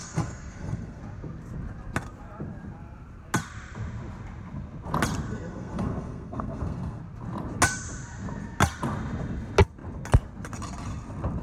Sound effects > Objects / House appliances
Dây Chì Gõ Ống Thép Hình Chữ Nhật Dài 1 - Wire Hit Steel Pipe
Wire hit long metal pipe. Use iPhone 7 Plus smart phone 2025.12.30 16:59